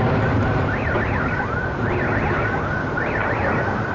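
The rumbling tail of a large explosion dies away over the first second. Car alarms then go off, a repeating warble of rising and falling tones.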